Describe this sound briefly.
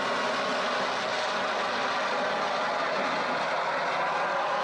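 International heavy truck's diesel engine pulling a 45-tonne excavator up a steep grade under full load, with a loud, steady jet-like whine whose pitch sweeps down and back up as the truck passes close by.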